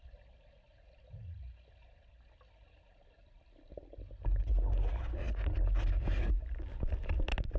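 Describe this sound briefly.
Recorded underwater.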